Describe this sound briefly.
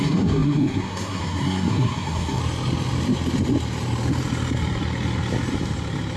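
Engine of a motorised farm hauler loaded with rice bags running as it drives up a muddy track, with irregular low knocks and rattles.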